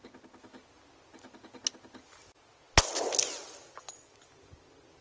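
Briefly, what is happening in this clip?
Five pistol shots from a Glock 20 SF firing 10mm Auto Cor-Bon Hunter 200-grain round-nose rounds over a chronograph.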